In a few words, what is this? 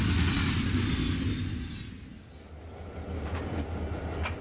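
diesel locomotive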